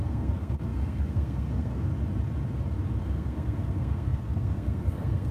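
Steady low rumble of a parked car idling, heard from inside the cabin.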